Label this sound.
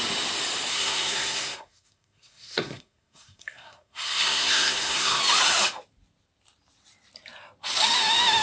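blowing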